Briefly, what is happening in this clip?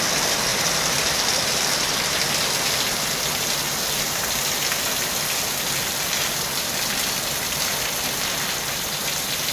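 Steady downpour of rain splashing onto a swimming pool, a paved pool deck and a tiled terrace.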